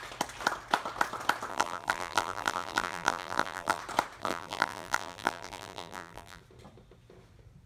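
Small audience applauding, with one loud, regular clapper close by; the clapping starts just after the start and dies away about six and a half seconds in.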